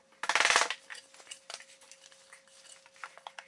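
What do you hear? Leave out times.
MDF panels being handled, fitted together and set down on an MDF workbench: scattered light knocks, taps and scrapes of board on board.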